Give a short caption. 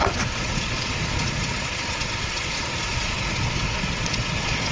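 Touring bicycle rolling along a paved road.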